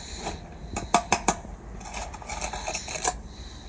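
Steel brick trowel scraping and tapping against clay bricks and wet mortar: a few sharp taps about a second in, then a stretch of scraping as mortar is worked around the first course.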